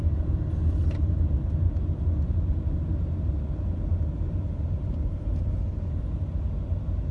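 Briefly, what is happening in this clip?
Car driving, with a steady low rumble of road and engine noise heard from inside the cabin.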